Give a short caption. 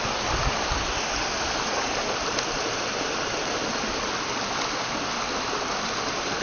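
Spring-fed mountain creek rushing over big rocks, a steady, even rush of water.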